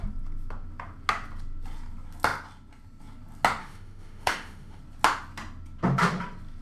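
Cardboard card box being handled: a series of sharp taps and knocks, roughly one a second, as the lid is lifted off and the box is set down on a glass counter.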